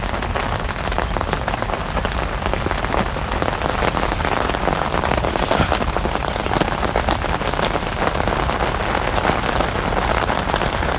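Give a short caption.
Heavy rain falling on a fishing shelter's fabric canopy and on the lake around it, heard from under the shelter as a steady, dense patter of drops.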